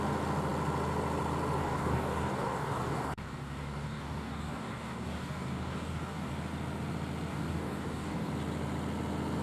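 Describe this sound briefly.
Zetor Crystal 12145 tractor's six-cylinder turbo diesel running steadily under load while pulling a cultivator through a field.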